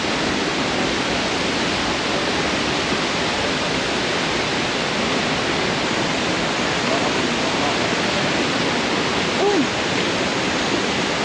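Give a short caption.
Steady, even rush of La Fortuna Waterfall's water falling into its pool below.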